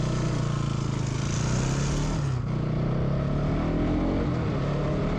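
Bajaj Pulsar NS200's single-cylinder engine running steadily as the motorcycle rides on, with a brief shift in pitch about halfway through.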